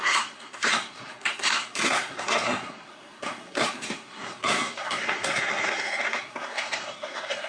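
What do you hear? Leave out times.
Sharp clicks and knocks of hardwood strips and steel bar clamps being set and tightened on a walnut and purpleheart glue-up.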